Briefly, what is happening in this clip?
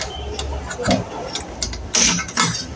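Scattered light clicks and taps of a screwdriver and copper ground wire against the terminals of a metal cartridge-fuse disconnect box as the wire is pushed through the ground terminal.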